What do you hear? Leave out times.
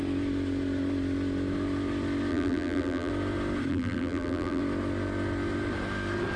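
Yamaha sport quad engine running under way, heard up close from the rider's seat. It holds a fairly steady pitch, with a few short throttle lifts where the note dips and picks back up.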